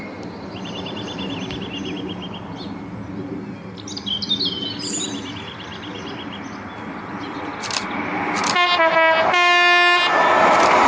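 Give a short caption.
Midland Pullman HST diesel train approaching with a steady engine hum.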